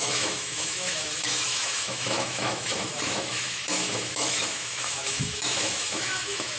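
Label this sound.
stirring pan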